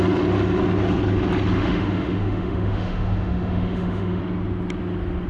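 Twin radial engines of a Douglas C-47 Dakota climbing out after take-off, a steady engine and propeller note that fades steadily as the aircraft flies away, its higher tones dying out first.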